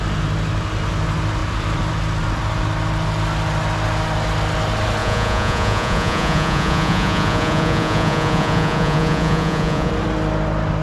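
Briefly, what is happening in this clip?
A motor vehicle's engine running steadily.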